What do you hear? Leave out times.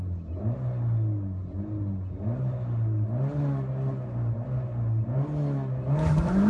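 Turbocharged Honda Jazz (GK) four-cylinder engine with a manual gearbox, heard from inside the cabin under hard acceleration.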